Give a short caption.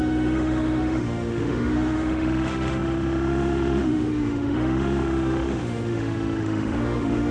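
Honda TRX450R quad's single-cylinder four-stroke engine under way, revving up and down as the throttle is opened and backed off, its pitch rising and falling again and again.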